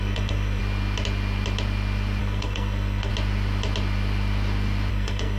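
Computer mouse button clicks: about seven quick double clicks (press and release) at irregular intervals, over a faint steady low electrical hum.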